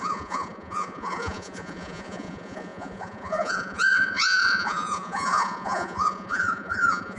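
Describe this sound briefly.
Four-week-old Australian Labradoodle puppies whimpering and yipping in short, squeaky, high cries that come in clusters, with a few quieter clicks between them.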